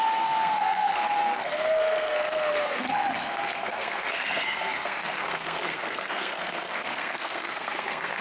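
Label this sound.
applause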